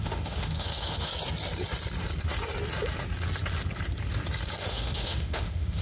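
Clear plastic bag crinkling and rustling as a caught climbing perch is pushed into it by hand, a dense crackle with sharp ticks lasting about four seconds, over a steady low rumble.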